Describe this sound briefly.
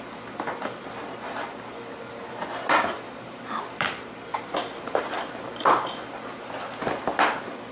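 Scissors snipping and scraping at a toy box's cardboard-and-plastic packaging, with the box handled between cuts: irregular sharp clicks and short rasps.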